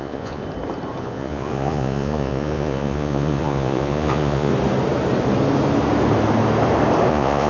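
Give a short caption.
Road traffic passing on a city street.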